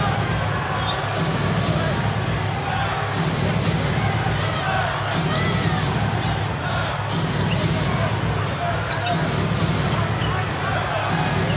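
A basketball being dribbled on a hardwood court over steady arena crowd noise, the crowd's low rumble swelling and easing about every two seconds.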